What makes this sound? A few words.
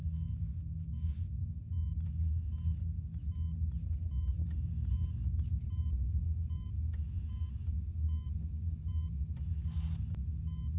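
patient monitor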